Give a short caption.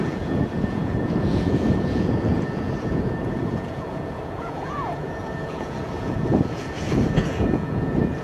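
Gusty wind on the microphone over a low, uneven rumble across the water.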